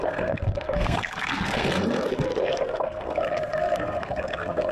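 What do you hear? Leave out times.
Muffled rushing and gurgling of lake water around a canoe hull, heard through a camera held underwater.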